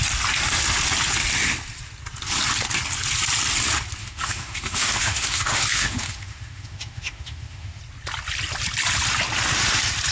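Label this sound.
mud splashing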